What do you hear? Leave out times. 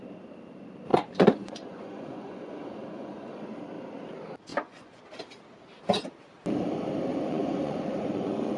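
Workshop sounds from brass trumpet parts being desoldered and worked with a handheld butane torch and hand tools, in short pieces that cut off abruptly. A long steady rushing noise forms the loudest stretch. Around it come scraping and rubbing on metal and a few sharp knocks.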